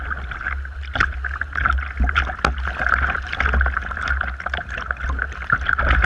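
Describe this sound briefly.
Kayak paddling on choppy water: a double-bladed paddle dipping in and small waves slapping and splashing against the hull in irregular splashes, over a steady low rumble.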